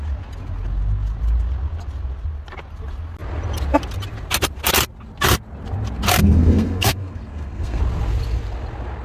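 Metal engine parts and tools being handled on a bench: a run of sharp clicks and knocks, bunched in the middle, over a low rumble.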